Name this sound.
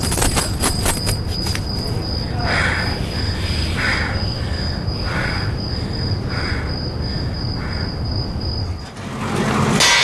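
hammer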